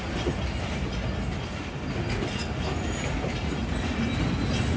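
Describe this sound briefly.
Passenger train coach running on the rails: steady rumble of wheels on track.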